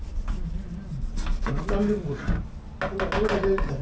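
Kitchen knife cutting a peeled potato into chips on a plastic cutting board, with a few quick clicks of the blade on the board about three seconds in. Voices talk over it.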